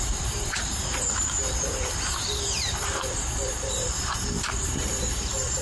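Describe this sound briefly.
Insects chirping in a steady, thin, high tone, with a few scattered footsteps on gravelly dirt.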